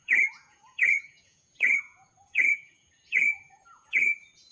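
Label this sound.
bird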